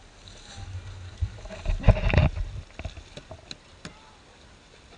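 Water splashing and sloshing around kayaks, loudest a little over one and a half seconds in, over a low wind rumble on the microphone; a few small knocks and drips follow and it grows quieter.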